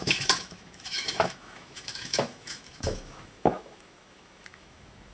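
Light metallic clicks and clinks from handling silver-plated copper jewellery wire and small hand tools on a work surface. They come irregularly for about four seconds, then stop.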